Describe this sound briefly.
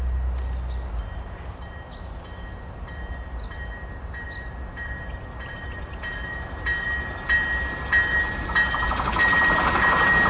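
COASTER commuter train of bi-level passenger cars approaching along the track with a faint steady high tone.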